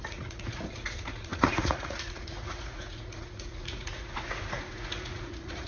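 A group of miniature schnauzers moving about on a rug and wooden floor: soft, scattered clicks and pattering of paws and claws, with one short louder sound about one and a half seconds in.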